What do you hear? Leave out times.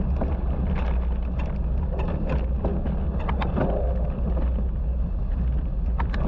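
Cyclocross bike ridden hard over rough ground: a steady, loud low rumble with wind on the microphone, broken by frequent short clicks and rattles.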